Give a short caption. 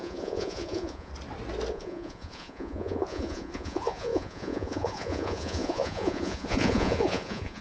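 Pakistani teddy pigeons cooing, a run of low wavering coos.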